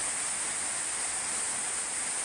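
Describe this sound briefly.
Heavy rain pouring steadily.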